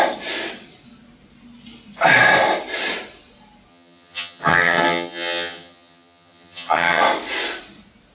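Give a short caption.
A man breathing hard through a set of barbell back squats.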